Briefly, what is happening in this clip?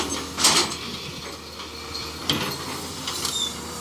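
CAT hydraulic excavator's diesel engine running steadily under load while it digs and loads soil. About five loud scraping, crashing bursts come through it as the bucket cuts into the dirt and dumps its load into the dump truck's steel bed.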